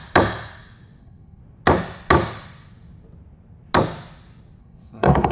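A hammer striking a wood chisel five times, in two quick pairs and then a single blow, each a sharp knock with a short ringing tail. The chisel is being driven into the timber in a row of close cuts to chop out a butt-hinge recess.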